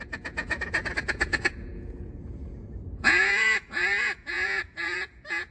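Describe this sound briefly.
Mallard duck call blown by a hunter.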